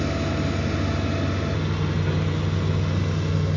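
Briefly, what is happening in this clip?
Diesel engines of heavy road-building machines, a Caterpillar CS54 single-drum roller and a motor grader, running steadily at work.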